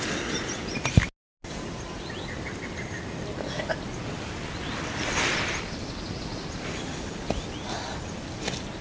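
Steady outdoor background noise with faint small bird chirps scattered through it and a few sharp clicks. The sound cuts out completely for a moment about one and a half seconds in.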